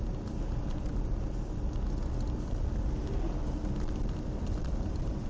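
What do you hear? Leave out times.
Steady road noise inside a moving vehicle's cabin: engine rumble and tyres running on a wet road.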